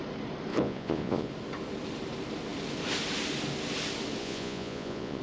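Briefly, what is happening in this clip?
Tractor and self-loading forage wagon unloading chopped grass onto a silage heap: a steady engine and machinery drone.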